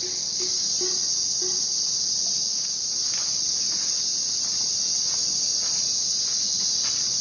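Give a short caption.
A steady, high-pitched insect chorus that never lets up, with a few faint scattered clicks and taps.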